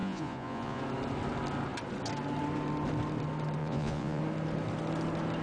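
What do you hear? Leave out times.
Car engine heard from inside the cabin, held at higher revs.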